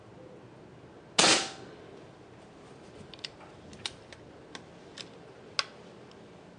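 A regulated .25-calibre Evanix Rainstorm PCP air rifle fires once about a second in: a sharp crack with a short tail. Several light clicks follow.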